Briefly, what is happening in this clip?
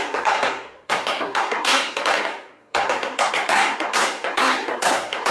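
Flamenco zapateado: flamenco shoes striking the floor in footwork.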